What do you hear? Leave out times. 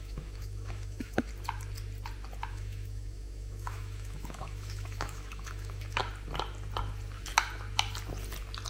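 Cat eating from a bowl: faint, irregular crunching and chewing as it takes food, with a few sharper crunches, over a steady low hum.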